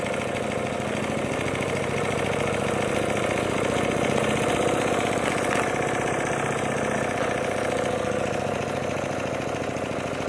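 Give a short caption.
Homemade single-cylinder model steam engine running at speed with a rapid, even beat, its burner shut off so it runs on the boiler's stored steam pressure.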